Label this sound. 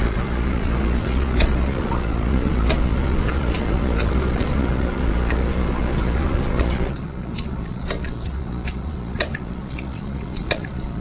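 water drip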